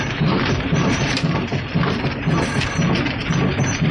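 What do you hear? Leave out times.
Pakistani-built Ruston Hornsby-type stationary diesel engine running steadily with an even, rhythmic beat, together with the clatter of the belt-driven line shaft and pulleys it powers.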